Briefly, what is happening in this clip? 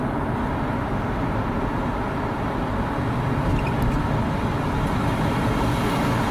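Road and traffic noise in a road tunnel.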